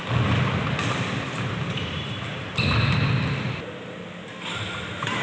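Badminton doubles rally on a wooden court: rackets striking the shuttlecock and players' feet landing, echoing in a large hall. The loudness jumps sharply several times.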